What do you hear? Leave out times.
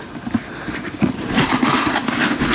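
Hands handling black nubuck leather work boots: irregular rustling, scuffing and light knocks as the boots are turned over and set down on a blanket.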